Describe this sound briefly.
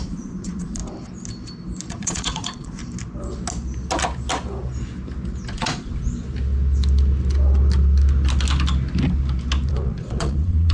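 Irregular small clicks and taps of a hand transfer tool and metal latch needles on a knitting machine's needle bed as stitches are lifted and moved from needle to needle for lace eyelets.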